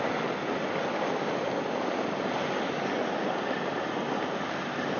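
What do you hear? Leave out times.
Steady harbour ambience: an even wash of wind and water noise with no distinct events.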